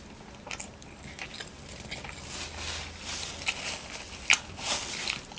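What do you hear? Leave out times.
Close-up eating sounds of a person biting into a hamburger and chewing it: wet mouth sounds with many small clicks.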